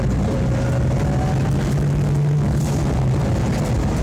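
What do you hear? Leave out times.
Mitsubishi Lancer Evolution rally car's turbocharged four-cylinder engine under hard driving, heard from inside the cabin, its pitch climbing and dropping again and again with gear changes. Tyres on gravel make a steady hiss, with many sharp clicks from loose stones striking the car.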